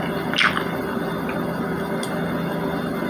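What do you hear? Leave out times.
Close-up eating sounds: wet smacks and sharp clicks of chewing and fingers handling saucy food, scattered irregularly, over a steady low hum.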